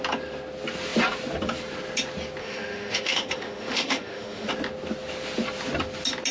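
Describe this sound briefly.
Irregular small metallic clicks and taps as a new zinc anode's bronze plug is threaded into a Beta Marine diesel's heat exchanger and tightened with a 14 mm wrench, over a steady hum.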